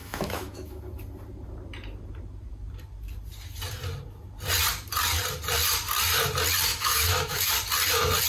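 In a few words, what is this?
hacksaw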